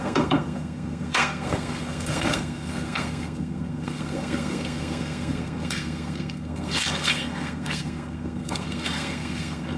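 Wet clothing being pushed down into a large aluminium stockpot of hot dye water with a spatula: a string of short sloshes, squelches and knocks, the loudest about a second in.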